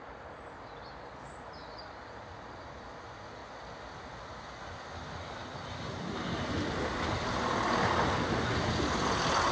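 Class 170 Turbostar diesel multiple unit passing: its engine and wheels on the rails build from a distant hum to a peak about seven and a half to nine and a half seconds in, then fade as it goes by.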